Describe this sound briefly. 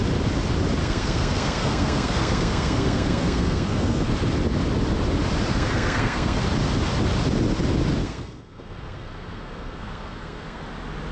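Wind rushing over a car-mounted microphone with tyre noise on a wet road, a steady loud rushing.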